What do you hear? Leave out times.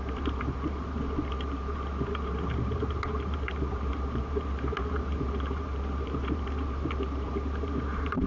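Underwater ambience on a coral reef: a steady low hum with a thin steady tone above it, and scattered sharp clicks and pops throughout.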